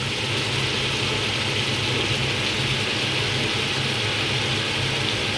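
Beef, onions and tomatoes frying in an aluminium pot, a steady even sizzle.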